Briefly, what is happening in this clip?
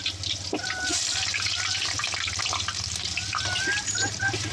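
Potato pieces deep-frying in hot oil in a metal kadai: a steady sizzle full of small crackles and pops, with the steel spatula now and then knocking the pan.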